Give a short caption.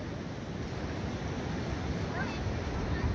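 Shallow surf washing in on a sandy beach, a steady rush.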